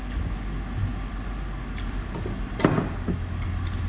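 Spoons clinking on plates as people eat, a few sharp clicks with the sharpest just before three seconds in, over a steady low hum.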